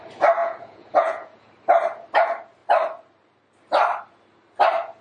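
Small Shih Tzu dog barking repeatedly while playing with a ball: about eight sharp barks, roughly two a second, with a short pause a little past halfway.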